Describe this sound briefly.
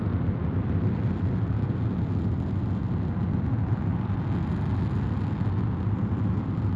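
E-2 LOX/kerosene oxidizer-rich staged-combustion liquid rocket engine (about 22,000 lbf thrust) firing at full thrust on a test stand. Its exhaust makes a loud, steady rushing noise, deepest and strongest in the low range, with no change in level or pitch.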